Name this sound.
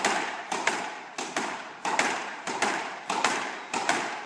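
squash ball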